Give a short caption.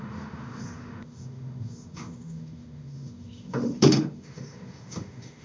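Pole pruner cutting conifer branches: irregular sharp snaps and clicks of the lopper head and branches, scattered through.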